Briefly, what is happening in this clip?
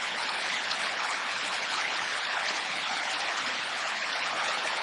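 Steady rain falling, an even hiss, with a few faint louder drop ticks here and there.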